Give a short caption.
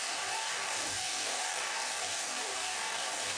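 Bench grinder motor running steadily with a cloth buffing wheel spinning, while a small metal carburetor part is pressed against the wheel for polishing, giving a constant whir and hiss.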